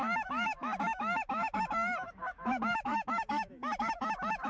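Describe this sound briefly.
A large flock of geese calling overhead: many honks and yelps overlapping into a near-continuous din, with a few brief lulls.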